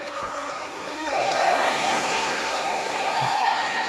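Traxxas Spartan RC boat's brushless motor and propeller whining at speed over the hiss of spray. The pitch steps up about a second in and again past three seconds as it is pushed to a full-speed run.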